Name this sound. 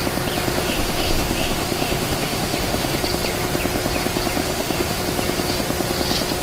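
bird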